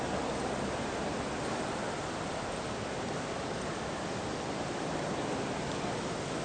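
Steady rush of falling water from a fountain, an even hiss with no breaks.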